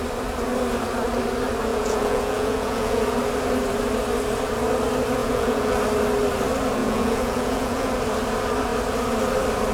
honey bee hive recorded in a just-collapsed oak tree
Bridgeton, NJ, USA, 19 July